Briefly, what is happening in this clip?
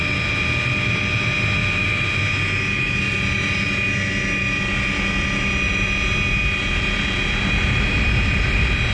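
Tour helicopter in flight, heard from on board: a steady engine whine over a low rotor rumble.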